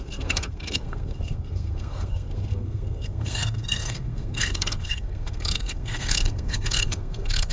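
Datsun redi-GO's factory car jack being raised with a ratcheting jack wrench: repeated metallic scraping and rasping strokes, quieter at first and coming about one or two a second from about three seconds in.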